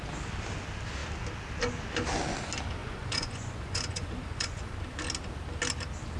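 Socket ratchet clicking in short, irregular runs from about two seconds in as a 10 mm wheel-cylinder bolt is turned out of a drum-brake backing plate.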